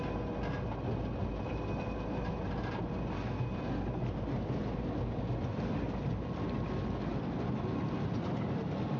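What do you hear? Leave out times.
Stainless-steel potato chip processing machinery running: a steady mechanical clatter with a wavering hum and scattered clicks.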